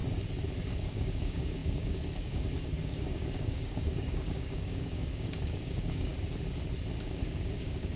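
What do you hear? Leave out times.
Wood fire burning in a fireplace: a steady low rumble with a few faint crackles here and there.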